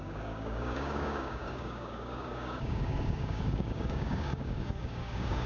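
BMW R1200GS boxer-twin motorcycle engine running under way on a gravel road, its pitch rising a little about half a second in; it becomes louder and rougher from about halfway through.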